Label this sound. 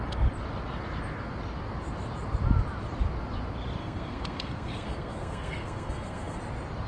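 birds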